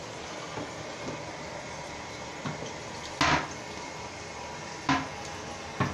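Plastic seat and lid of a 1993 Kohler Wellworth Lite toilet shut with one sharp clack a little under three and a half seconds in, followed by three lighter knocks as a hand handles the closed lid. A steady hiss of water refilling after the flush runs underneath.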